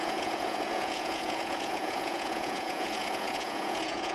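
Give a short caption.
Small metal lathe running while a 10 mm twist drill in a tailstock drill chuck bores into a spinning steel workpiece. It makes a steady machine hum with a constant whine over the hiss of cutting.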